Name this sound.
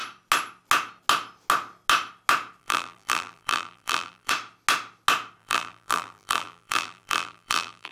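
hammer on anvil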